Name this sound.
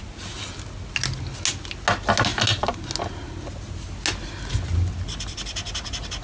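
marker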